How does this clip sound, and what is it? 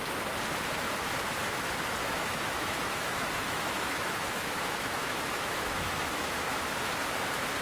Moderate tropical rain pouring on a house garden. Recorded in Reunion Island on January 2022.
Recorded with : Zoom H1 stereo mic (1st gen)